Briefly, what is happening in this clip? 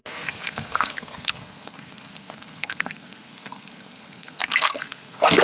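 Shallow water splashing around a hand-held largemouth bass: small drips and splashes.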